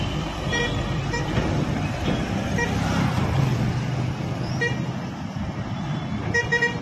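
Road traffic with heavy trucks and motorcycles passing, and a series of short vehicle-horn toots over the steady rumble. The loudest are two quick toots near the end.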